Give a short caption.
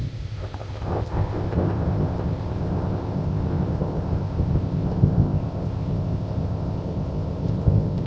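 Thunder rumbling over steady rain from a thunderstorm.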